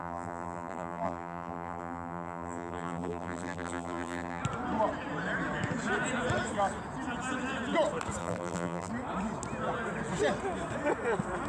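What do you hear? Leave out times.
Football being kicked on an artificial pitch.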